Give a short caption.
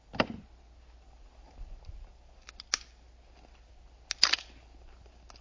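Firewood being split with an axe on a chopping block.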